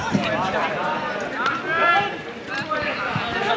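Several voices talking over one another, with a few short, sharp clicks or slaps among them.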